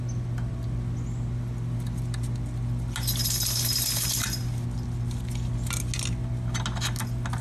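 Light metallic clinking and jingling as needle-nose pliers work the footpeg's pin and spring loose on a Buell XB motorcycle: a run of clinks a little over two and a half seconds in, lasting about a second, then a few single clicks, over a steady low hum.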